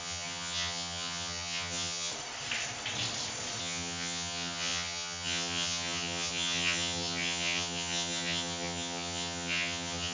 University of Colorado Boulder, ATLS Building, Floor - Water Flow
A day in the building's kitchen.
CO, USA, 28 January 2013, ~17:00